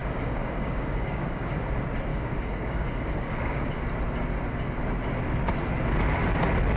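Steady road and engine noise heard from inside a moving car at highway speed. It grows slightly louder about five and a half seconds in.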